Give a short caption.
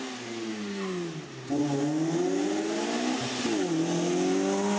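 Peugeot 106 S16 rally car's four-cylinder petrol engine under hard driving. The revs fall and dip as it slows for a tyre-barrier chicane.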